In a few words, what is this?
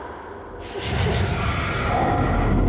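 whispering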